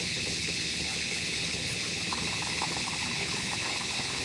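A boat engine idling with a steady low hum, under a constant high hiss.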